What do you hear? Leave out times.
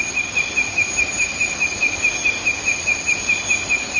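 Insect chorus: a high steady chirring with short repeated calls.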